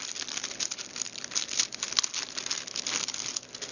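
A thin clear plastic bag crinkling continuously as it is handled, with irregular crackles throughout that stop at the end.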